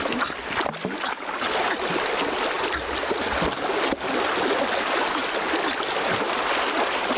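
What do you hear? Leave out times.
Shallow rocky stream running steadily, with splashing as hands and a bamboo basket are worked through the water.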